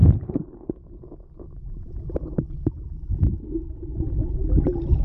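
A camera plunges into sea water with a loud splash, then stays under: muffled underwater gurgling and bubbling with scattered sharp clicks. It comes back up through the surface near the end.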